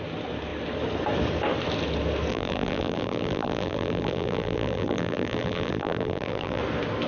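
A wooden spatula stirs boiled potato cubes in a clay pot, with a few light knocks and scrapes against the pot over a faint, steady sizzle of oil on low heat.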